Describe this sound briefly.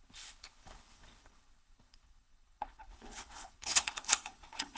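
A 5.25-inch floppy disk slid into a Teac FD-55GFR drive and the drive's door lever turned.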